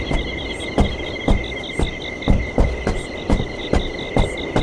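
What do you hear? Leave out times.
Crickets chirping steadily.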